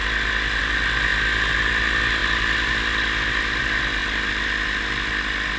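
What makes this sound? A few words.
paramotor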